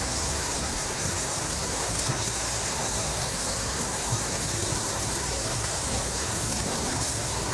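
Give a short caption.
Ground-level fountain jets arcing up from nozzles in the paving and splashing steadily onto the wet stone.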